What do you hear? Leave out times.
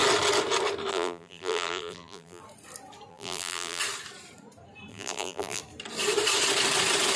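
Ice-shaving machine grating a block of ice into shaved ice: a loud, steady grinding over a machine hum.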